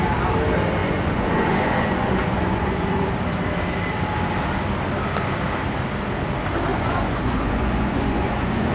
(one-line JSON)
{"title": "Sanmin District, Kaohsiung - In the street", "date": "2012-02-25 15:00:00", "description": "Traffic Noise, Restaurants are finishing cleaning, Sony ECM-MS907, Sony Hi-MD MZ-RH1", "latitude": "22.64", "longitude": "120.30", "altitude": "10", "timezone": "Asia/Taipei"}